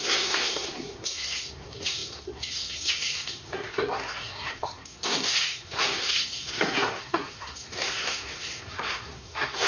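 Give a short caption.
Water scooped from a bucket and thrown over a motor scooter by hand, in repeated splashes that hit the bodywork and run off onto a tiled floor.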